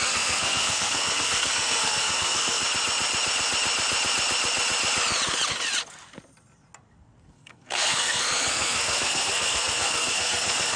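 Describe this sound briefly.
Electric power tool's motor whining as it spins an antique 5 HP Briggs and Stratton engine over, cranking it without the engine catching.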